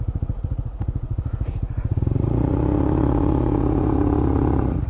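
Honda CB150X's single-cylinder engine idling, then revving up about two seconds in and holding higher revs for a couple of seconds before dropping back near the end.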